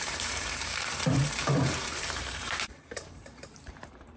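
Thick, creamy pot pie filling being scraped out of a plastic bowl and spread in a foil pan with a spatula, a wet stirring scrape over a steady hiss, with two heavy low knocks a little over a second in. The sound stops abruptly about three seconds in, leaving only faint room noise.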